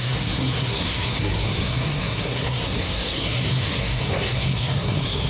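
Small rice-and-potato batter pakode (punugulu) frying in hot oil in a kadhai: a steady bubbling sizzle that gets a little louder near the end.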